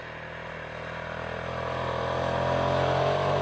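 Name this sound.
ATV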